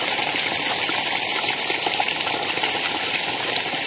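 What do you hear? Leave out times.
Small forest stream running, a steady, even rush of water.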